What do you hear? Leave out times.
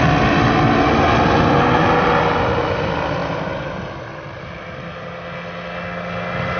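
Powered paraglider's paramotor, engine and propeller droning overhead.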